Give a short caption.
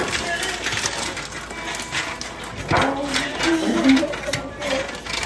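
Thin aluminium foil baking pan crinkling and scraping as it is handled and a pastry brush spreads melted butter around its sides: a run of short crackles and scratches. Low voices can be heard in the background.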